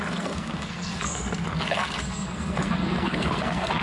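Kayak paddle strokes in calm canal water: the blades dip and pull with small splashes and drips, over a steady low hum.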